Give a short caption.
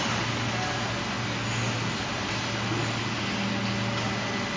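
Steady low hum and hiss of a running plastic injection moulding machine in a factory hall, constant with no strokes or breaks.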